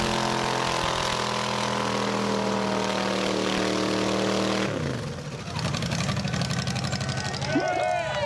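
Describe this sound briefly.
Flat-fender Jeep's engine revving hard as it drives through deep mud.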